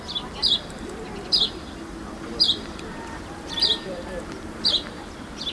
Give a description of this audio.
"Three of Life", Désert du Barhain, ambiance à "l'intérieur de l'arbre" et de son foisonnement de branches